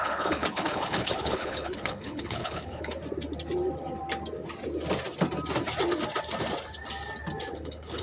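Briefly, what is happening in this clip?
Domestic pigeons cooing in short low repeated calls, with sharp clicks and flutters of wings as birds flap around the loft.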